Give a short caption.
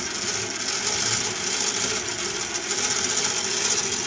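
Merkur construction-set model of a single engine cylinder running.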